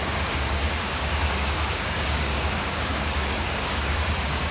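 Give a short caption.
Steady rain on a tin roof: an even hiss with a low rumble underneath that swells and fades.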